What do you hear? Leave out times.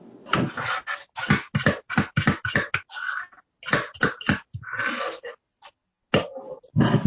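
A run of quick clicks and knocks with a few short scrapes from a quarter-cup measure scooping cake batter and tapping against the bowl and cupcake pan.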